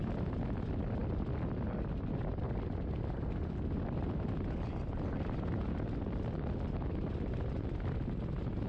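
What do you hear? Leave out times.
Steady wind rush over the microphone of a camera mounted on a moving motorcycle, mixed with the motorcycle's engine and road noise.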